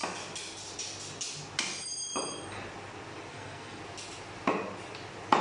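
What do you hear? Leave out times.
Butcher's cleaver chopping mutton through meat and bone onto a wooden chopping block: repeated sharp chops, often in quick runs of two or three, over a steady low hum.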